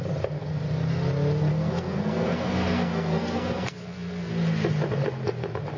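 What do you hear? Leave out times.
Subaru Impreza WRX's turbocharged flat-four boxer engine revving hard and backing off again and again as the car accelerates and brakes through a tight rally sprint course.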